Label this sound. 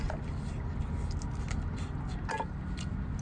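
lobster shell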